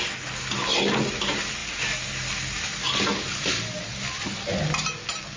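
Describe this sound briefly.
Noodles sizzling in a wok over a gas flame while tongs and a spatula toss them, scraping and clacking against the wok.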